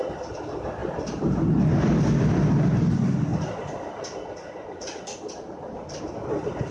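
Metra bilevel commuter car running at speed, its wheels rumbling and clattering over the rails, heard from the vestibule. The low rumble swells loudly about a second in, eases, and swells again near the end, with sharp rattles and clicks in between.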